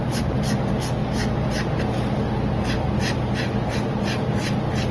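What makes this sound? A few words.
pen on paper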